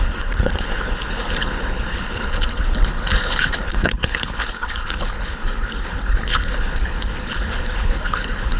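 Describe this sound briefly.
Ocean water heard through a camera that is mostly submerged while swimming.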